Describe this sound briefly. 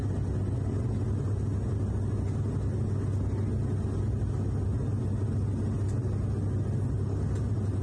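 Airliner cabin noise in cruise: a loud, steady drone of engines and airflow with a deep hum.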